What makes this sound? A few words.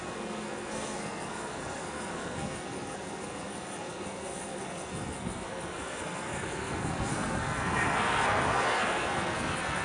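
fire truck siren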